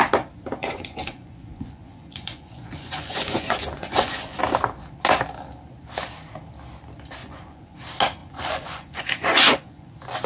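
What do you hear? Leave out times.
Paper handling: pages of a workbook being turned and pressed flat, with short rustles of paper and scattered small taps and clicks on the desk.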